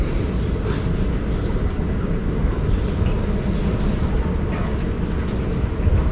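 Steady low rumble of an airport terminal's indoor ambience, heard while walking through a corridor, with a few faint light clicks.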